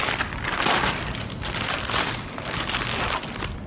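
Thin plastic packaging bag being handled and crinkling in irregular bursts close to the microphone.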